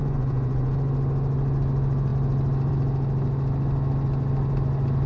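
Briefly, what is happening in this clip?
Robinson R44 helicopter heard from inside the cabin in flight: a loud, steady drone of rotors and piston engine with a strong, constant low hum.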